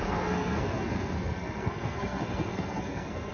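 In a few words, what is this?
passenger train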